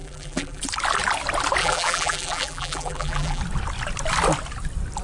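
Hands sloshing and splashing through shallow muddy water while groping in the mud for fish, with scattered drips and small splashes coming and going unevenly.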